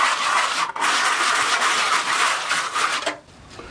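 A hand tool scraping over fresh, wet cement render on a wall during the finishing pass. Two long rubbing strokes with a short break about half a second in; the sound stops shortly before the end.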